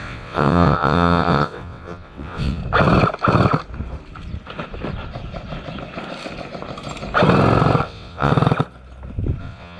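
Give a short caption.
Suppressed G&G UMP45 electric airsoft gun firing short full-auto bursts, each a rapid buzzing rattle of the gearbox cycling. There are about seven bursts.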